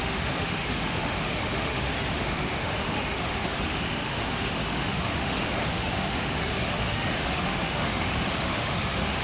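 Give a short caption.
Steady, unbroken roar of Niagara Falls' rushing water, heaviest in the low rumble.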